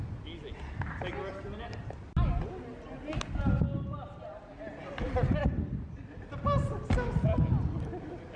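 A trampoline bed thudding each time a jumper lands on it, about every second and a half, with voices talking in the background.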